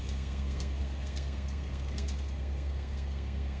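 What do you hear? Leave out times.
Scania N94UB bus diesel engine running with a deep, steady drone.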